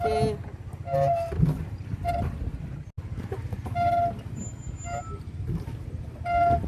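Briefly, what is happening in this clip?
Pedal boat being pedalled.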